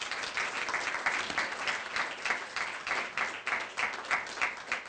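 Audience applauding, thinning out toward the end.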